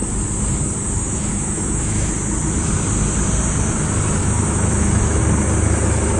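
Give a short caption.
Steady high-pitched insect buzzing over the low steady hum of a truck engine running.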